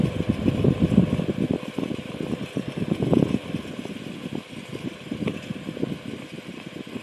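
Irregular rumble and rush of hot air blasting out of a homemade tee-pipe alcohol heater onto the microphone, over the steady hum of its small 120 mm fan. The rumble is stronger in the first half and weaker toward the end.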